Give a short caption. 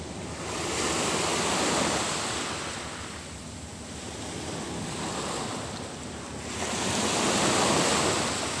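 Small sea waves breaking and washing up on the shore.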